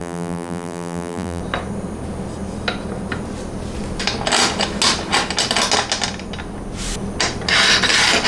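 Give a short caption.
Metal hardware being handled and fitted: aluminium extrusion rails, steel brackets and bolts, tightened with a hex key. Scattered clicks and clinks.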